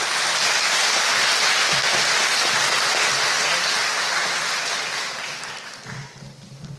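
Audience applauding, starting at once and dying away over the last two seconds or so.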